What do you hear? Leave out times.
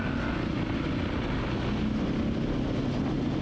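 Motorcycle engine running steadily with an even, unchanging pitch, low in the mix.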